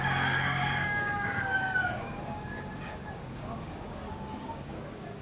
Morocco, Marrakesh, Marokko - chicken market
At the northern edge of the Djemaa el Fna in the maze of boutiques with leather sandals, cloths, crockery and argan oil there is in a small backyard, quite surprisingly, a chicken market that does not fit into the other tourist traffic. Dust from chicken feathers takes one's breath away.